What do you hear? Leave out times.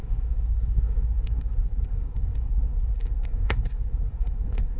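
Scattered small metallic clicks and light scrapes from a T4 screwdriver and tiny screws being worked inside an opened MacBook Air laptop, over a steady low hum.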